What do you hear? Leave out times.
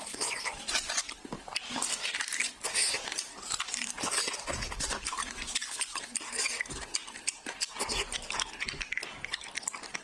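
Loud eating sounds of bone marrow: wet chewing, sucking and smacking in a dense run of clicks, with a small metal spoon scraping marrow from inside the bone.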